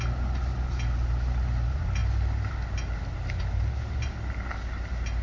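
A vehicle engine running at a steady low rumble, with faint, regular ticks about every two-thirds of a second.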